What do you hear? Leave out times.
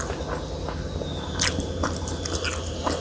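A person chewing sticky rice, greens and fish with open, wet mouth sounds and small crunchy clicks, close to the microphone.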